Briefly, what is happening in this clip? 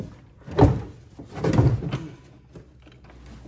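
Plastic fuel tank being worked loose and lifted out of a snowmobile's bay: a string of about seven knocks, thumps and scrapes of plastic against metal.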